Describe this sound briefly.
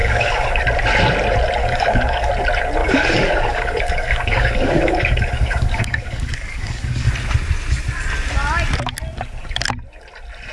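Muffled underwater sound of a swimming pool picked up by a submerged camera: a steady low rumble and hum of water, with swimmers' bubbling and tail kicks.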